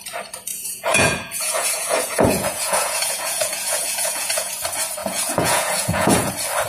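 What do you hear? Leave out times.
A utensil scraping and clinking in a Pyrex mixing bowl as cake batter is stirred. The scraping runs steadily, broken by four sharp clinks.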